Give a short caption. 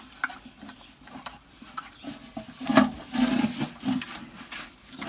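A calf drinking milk from a metal bucket, with noisy slurps and gulps that come in irregular bursts.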